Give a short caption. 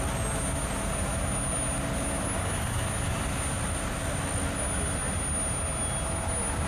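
Diesel engines of an asphalt paver and the dump truck feeding it running steadily.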